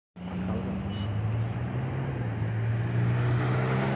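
Car engines at a road junction: a steady low engine hum over road noise, slowly growing louder toward the end as a car drives past close by.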